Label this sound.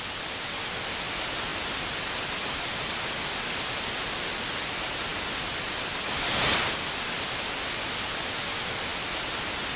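static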